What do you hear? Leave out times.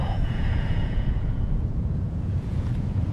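Steady low rumble of a car heard from inside the cabin.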